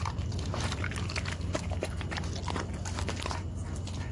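A dog eating from a plate: irregular small chewing and lapping clicks as it takes mouthfuls of soft food.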